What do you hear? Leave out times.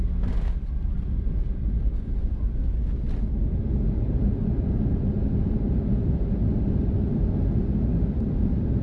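Steady engine noise and low rumble heard inside the cabin of a Boeing 737-800 with CFM56-7B engines, the airliner rolling on the ground just after landing.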